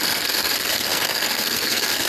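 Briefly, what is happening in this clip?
24-volt battery-powered DC mixer grinder running steadily, its steel blade grinding a dry powder in a small stainless steel jar: a steady high motor whine over an even hiss.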